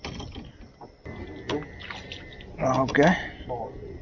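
A handheld tally counter clicking a few times as it is pressed to count caught crappie. A man's voice speaks briefly about three seconds in.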